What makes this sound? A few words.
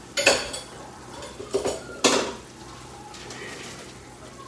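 dishes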